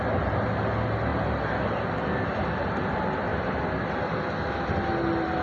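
City tram running, heard from inside the passenger car: a steady rumble of wheels on rails, with a faint whine that falls in pitch near the end.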